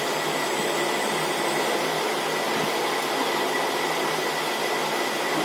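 Hot air rework station blower running with a steady whoosh of air. Near the end it turns suddenly louder and hissier, with a click.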